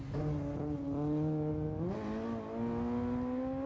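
Race-prepared Volkswagen Golf Mk1 rally car's four-cylinder engine held at high revs. Its note steps up sharply about halfway through, then keeps climbing slowly.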